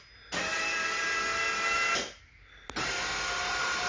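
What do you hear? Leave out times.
Electric motor of a power-lift windshield whirring steadily as it tilts the windshield.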